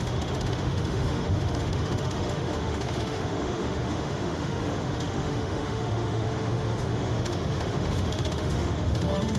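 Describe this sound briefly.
Interior ride noise of a 2020 Gillig BRT hybrid-electric transit bus under way: steady road and drivetrain noise through the cabin.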